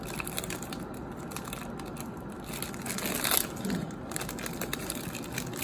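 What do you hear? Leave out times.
A clear plastic snack wrapper crinkling and crackling in short, irregular bursts, handled over a desk.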